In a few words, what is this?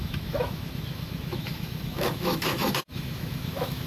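hacksaw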